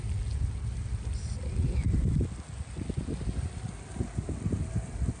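Wind buffeting the microphone outdoors: a low rumble with uneven gusts, loudest a little past the middle.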